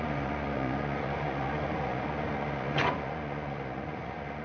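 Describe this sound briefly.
Komatsu PC120-5 hydraulic excavator's diesel engine running steadily while it digs.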